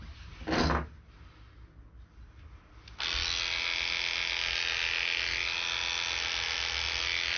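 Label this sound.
hair clipper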